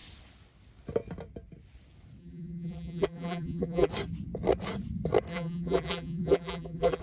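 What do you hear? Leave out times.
Cookware and utensil handling during outdoor cooking: a long string of sharp clicks, knocks and scrapes.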